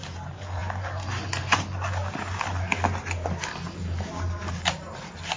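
Handling noise: scattered clicks, knocks and rubbing as hands move plastic parts and a divider inside a zippered hard-shell camera case, over a low steady hum.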